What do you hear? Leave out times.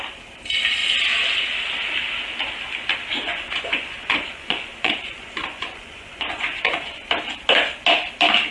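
Beaten eggs pouring into a hot frying pan and sizzling.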